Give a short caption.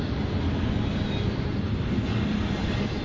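Train rolling past, a steady loud rumble of wheels on rail with some clickety-clack.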